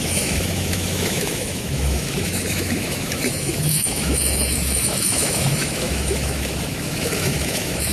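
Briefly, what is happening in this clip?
Steady rush of flowing water from a river weir, with faint rustling and small ticks from a nylon cast net being picked over by hand.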